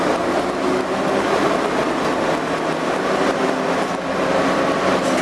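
AEC Regal IV single-decker bus (London Transport RF class) on the move, heard from inside the saloon: its underfloor diesel engine running with a steady drone under road noise and body rattle.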